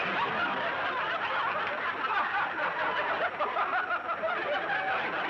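Audience laughing steadily at a comedy beat, many voices chuckling and laughing together.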